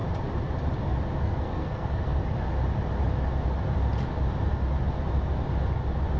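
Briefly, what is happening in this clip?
Steady cabin noise inside an Airbus A320 cockpit during descent: airflow over the airframe and the engines running, heavy at the low end and unchanging.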